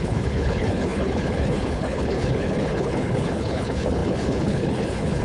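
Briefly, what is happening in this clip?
Broad-gauge freight wagons, open gondolas and boxcars, rolling past close by, their wheels clattering steadily over the rail joints.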